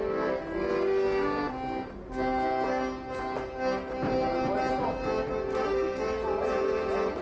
Accordionist outside the Arminius Halle
Often playing beside the entrance to the market hall and saying hello as you pass by.
Berlin, Germany